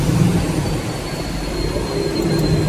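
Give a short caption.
Steady low drone of running factory machinery, swelling and easing slightly, with no punching strokes.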